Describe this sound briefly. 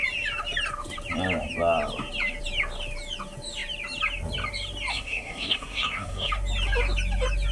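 A flock of young chickens cheeping and clucking without pause while they scramble for corn, a dense run of short high chirps.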